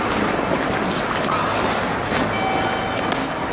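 Tobu 500 series Revaty train set on a delivery move, running slowly some way off, with a steady rumble and wind on the microphone. A short high tone and a sharp click come about three seconds in.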